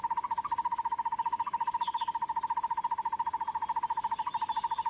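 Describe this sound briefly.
Looped lure recording of a takur bukit barbet calling.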